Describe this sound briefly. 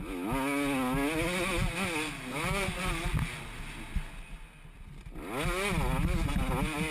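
Dirt bike engine heard from on board, revving in repeated rising and falling sweeps as the rider accelerates and backs off.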